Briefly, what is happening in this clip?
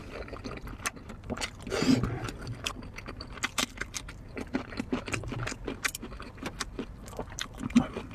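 Close-miked mouth sounds of a person eating soft braised pork belly.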